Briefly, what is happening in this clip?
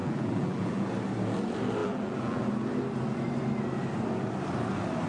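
A pack of BriSCA F1 stock cars racing round the oval, their V8 engines running loud and unbroken as several cars pass together.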